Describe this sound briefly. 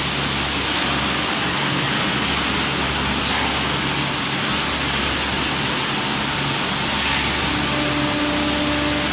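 Steady machine noise, a hiss over a low hum, from a CNC tandem press brake and its machinery.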